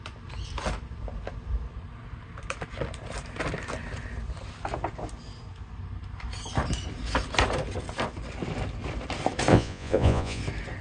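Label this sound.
paper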